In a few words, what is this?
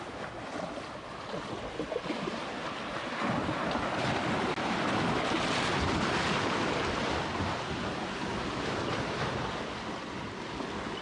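boat wake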